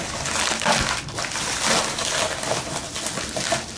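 Plastic shipping mailer being torn and pulled open, with one sharp tear about a second in followed by soft crinkling of the plastic.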